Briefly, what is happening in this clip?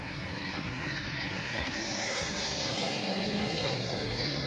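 Honey bees buzzing at the hive entrance.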